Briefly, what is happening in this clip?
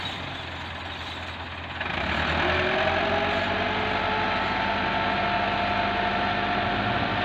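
Massey Ferguson 385 tractor's diesel engine working hard as it hauls a loaded trolley up out of a dirt pit.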